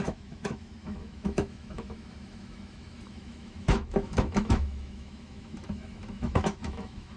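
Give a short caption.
A stuck airplane lavatory door being worked by its metal lever handle.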